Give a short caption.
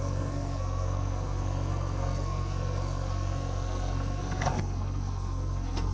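Diesel engines of an HMT 3522 tractor and a JCB backhoe loader running steadily with a deep, even hum. A few short sharp knocks stand out above it.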